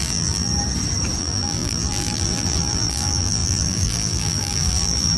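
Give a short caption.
A rooster crowing over a steady, high-pitched insect drone that pulses now and then.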